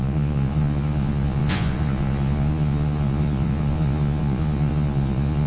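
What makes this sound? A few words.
compound bow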